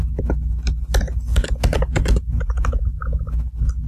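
Computer keyboard being typed on: separate key clicks at an uneven pace, over a steady low hum.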